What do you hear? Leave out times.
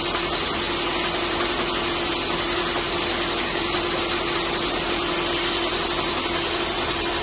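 Wishope corn combine harvester running steadily while it unloads shelled corn through its auger spout: an even mechanical drone with one constant hum.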